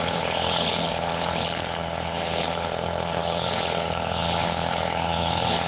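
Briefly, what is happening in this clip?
String trimmer (brush cutter) with a nylon-line head running steadily.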